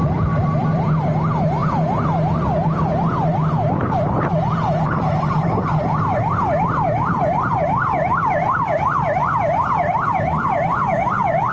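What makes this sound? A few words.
siren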